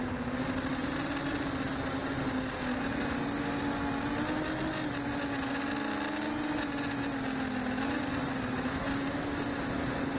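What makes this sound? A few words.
RC model motor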